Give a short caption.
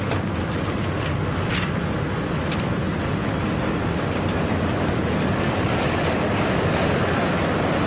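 Jet airliner in flight, its engines giving a steady, even rushing noise that holds level throughout.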